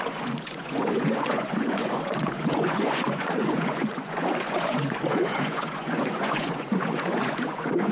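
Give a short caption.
Kayak paddle strokes in calm lake water.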